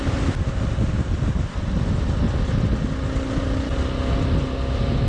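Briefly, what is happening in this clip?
Kawasaki KLR 650's single-cylinder four-stroke engine running at steady cruising speed, mixed with heavy wind rumble on the microphone.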